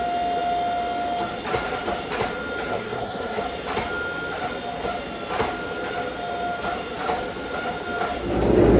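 Gas forge running with a steady whine, while the steel tongs clink and knock against the Damascus billet a handful of times as it is worked in the fire. A louder rushing noise comes in near the end.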